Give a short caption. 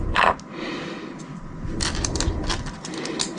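Small 3D-printed PLA plastic parts being handled and fitted together: scattered clicks, taps and clacks of plastic against plastic and against the floor, as small printed pins are pushed into place.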